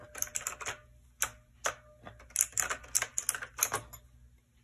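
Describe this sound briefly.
Keys of a KnewKey typewriter-style mechanical keyboard with round keycaps being pressed, clacking in irregular single presses and quick runs of several keys.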